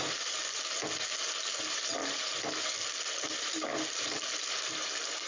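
Sliced onions and green chillies sizzling as they sauté in hot oil in an aluminium pressure cooker, stirred with a perforated steel skimmer that knocks and scrapes against the pot about once a second.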